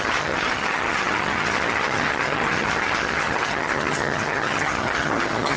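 Large indoor audience clapping and applauding, a dense, steady patter of many hands that dies down near the end.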